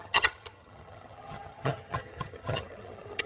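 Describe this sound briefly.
Sharp metallic clinks and knocks as a steel workpiece and the machine vise on a milling machine are handled by hand.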